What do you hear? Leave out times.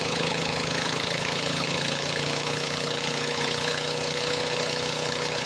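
Massey Ferguson garden tractor engine running steadily under load as it pulls a weight-transfer sled in a garden tractor pull.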